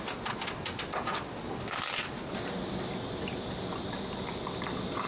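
A small knife peeling a peach: a quick run of light clicks and scrapes as the blade works through the skin, then one louder, brief scrape. A steady faint hiss follows.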